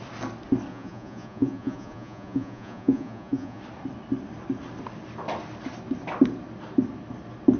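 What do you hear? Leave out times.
Marker pen writing numbers on a whiteboard: an irregular series of short taps and scratchy strokes.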